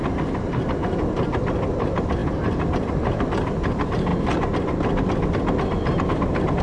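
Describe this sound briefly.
Miniature ride-on railway train running on its track: a steady rumble with constant rapid clicking and knocking from the wheels and running gear.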